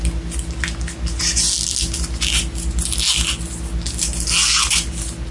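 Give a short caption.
Thin plastic piping bag crinkling and crackling as a hand squeezes and folds it to push out slime. It is faint.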